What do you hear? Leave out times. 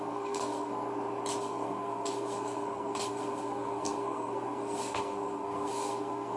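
A deck of Neapolitan playing cards being shuffled and handled.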